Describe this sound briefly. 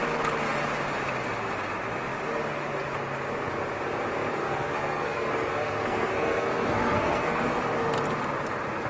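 Mitsubishi Lancer Evolution VIII's turbocharged four-cylinder engine pulling hard around a circuit.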